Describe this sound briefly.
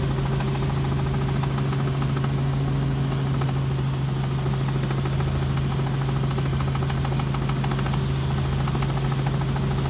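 Helicopter in flight heard from inside the cabin: a loud, steady drone with a strong low hum that holds unchanged throughout.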